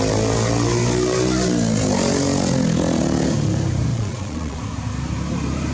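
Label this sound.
vehicle engine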